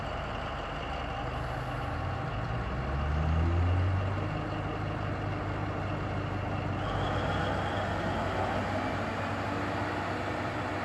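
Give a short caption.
Diesel engine of a Caterpillar rear-dump haul truck running. The engine note drops.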